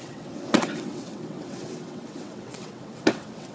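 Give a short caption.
Boxing gloves smacking as punches land in sparring.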